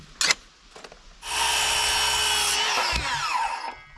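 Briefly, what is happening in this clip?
Ryobi battery-powered circular saw making a short crosscut through a pine board.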